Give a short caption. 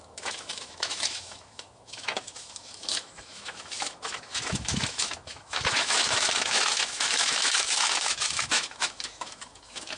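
Masking tape and newspaper being peeled off a car's wing: paper crinkling and tape tearing in short bursts of crackle.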